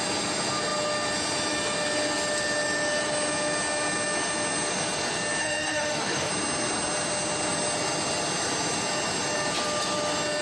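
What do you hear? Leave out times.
CNC router spindle machining a wood furniture panel: a steady high whine over a rushing hiss from the dust extraction, with a few whine tones fading in and out as the cut goes on.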